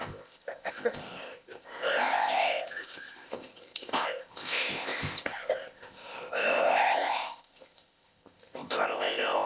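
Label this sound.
retching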